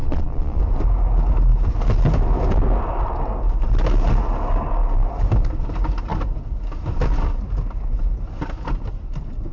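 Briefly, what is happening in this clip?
Low road and tyre rumble heard from inside a car.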